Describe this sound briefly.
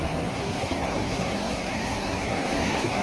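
Passenger train running through a station at speed.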